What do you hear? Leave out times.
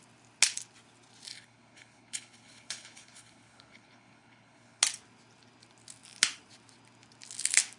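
Pressure flaking an obsidian biface with a copper-tipped pressure flaker on a heavy abraded platform.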